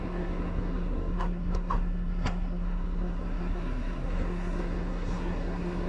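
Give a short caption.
Bobcat skid-steer's diesel engine running steadily.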